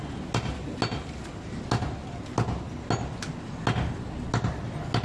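Heavy cleaver chopping goat meat on a wooden log chopping block: about ten sharp chops, roughly two a second at an uneven pace.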